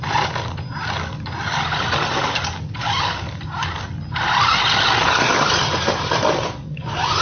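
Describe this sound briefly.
Revolt stunt RC car's Arduino-controlled electric drive motors whirring as it drives over stone paving and grass, in irregular bursts broken by short pauses as the motors stop and start.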